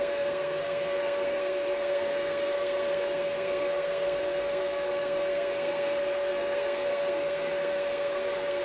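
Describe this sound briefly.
TIG welding on a steel tube: the welding machine gives a steady hum with a constant whine and a hiss from the arc.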